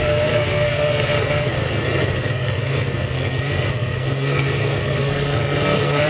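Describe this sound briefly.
Ski-Doo MXZ 380 snowmobile's two-stroke engine running under way, heard from the rider's helmet.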